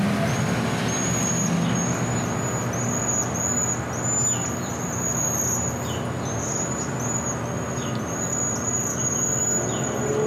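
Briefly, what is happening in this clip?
A flock of cedar waxwings calling.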